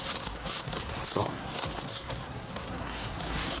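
Close crackling and crinkling as a sheet of 3M magnetic material and its wrapping are handled, steady throughout, with one short spoken word about a second in.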